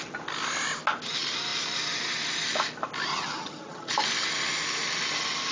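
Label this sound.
RC excavator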